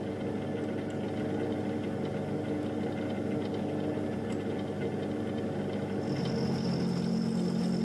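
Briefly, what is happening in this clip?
Milling machine running, a small end mill cutting an aluminium block held in a machine vise: a steady mechanical hum with a thin high whine.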